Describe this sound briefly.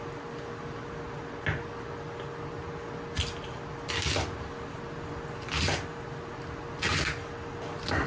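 Kitchen knife cutting vegetables on a wooden cutting board.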